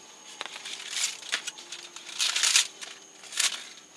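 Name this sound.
aluminium foil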